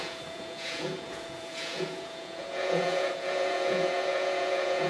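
Sound-equipped O scale narrow-gauge model steam locomotive chuffing steadily, about two hissy chuffs a second. About two and a half seconds in, its whistle sounds one long blast of several notes at once, lasting about three seconds.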